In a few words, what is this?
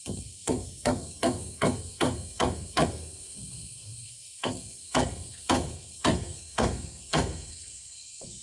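hammer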